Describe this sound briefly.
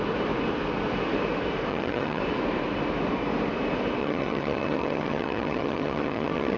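Pratt & Whitney F117-PW-100 turbofan engines of a C-17 Globemaster III running steadily on a cold-weather start at −20 °C: a loud, even rumble with a faint high whine over it.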